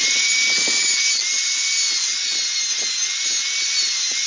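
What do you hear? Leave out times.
Handheld electric rotary carving tool grinding into a block of wood.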